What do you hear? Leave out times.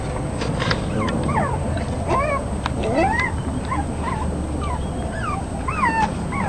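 Bichon frise–poodle cross puppies whimpering and yipping: a string of short, squeaky calls, each rising and falling in pitch.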